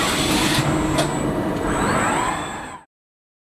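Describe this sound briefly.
Industrial robot arm with a Tucker stud welding head running.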